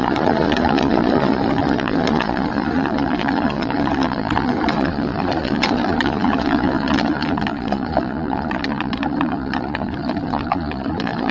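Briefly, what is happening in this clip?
Heavy thunderstorm rain pouring down steadily: a dense rush of noise with many sharp ticks of drops striking close by.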